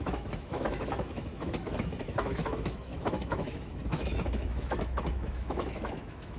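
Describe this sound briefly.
Durango & Silverton narrow-gauge steam train, double-headed with Southern Pacific No. 18 leading, passing close by: its wheels clatter over the rail joints with a deep rumble.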